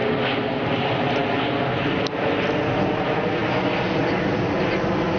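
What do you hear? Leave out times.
Twin-engine jet airliner climbing out and passing overhead.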